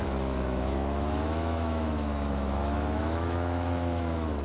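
Paramotor engine and propeller running in low flight, the engine's pitch slowly wavering up and down as the throttle changes.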